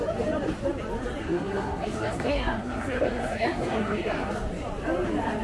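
Indistinct chatter of several people talking at once around market stalls, no single voice standing out.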